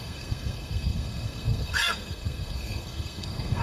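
One short, high-pitched squeal about halfway through, over a low background of outdoor noise. Just before the end a baby starts a laughing squeal.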